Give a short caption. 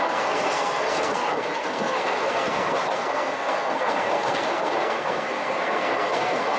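A steam locomotive whistle.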